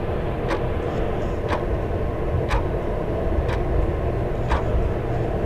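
A clock ticking steadily, about once a second, over a low steady background noise.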